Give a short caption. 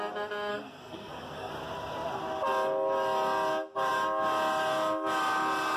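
Semi truck air horns blowing as trucks pass, sounding several pitches at once like a chord.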